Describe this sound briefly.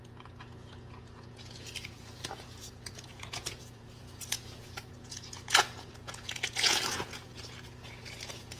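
Intermittent crinkling and rustling as cheese slices are handled and laid over a casserole in a disposable aluminum pan, with a couple of sharp clicks. A faint steady hum runs underneath.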